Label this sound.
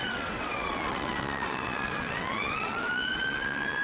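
police siren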